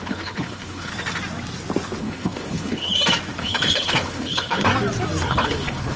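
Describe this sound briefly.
Gentoo penguins calling.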